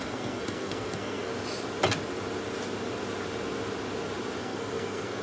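Eggy bread slices sizzling in oil in a non-stick frying pan on a gas hob, a steady hiss with a few faint ticks. A single sharp knock about one and a half seconds in.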